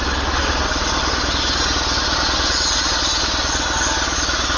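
Boat engine running steadily, with a rapid, even low pulse.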